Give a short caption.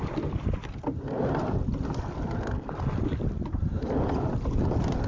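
Wind buffeting the microphone in a steady low rumble.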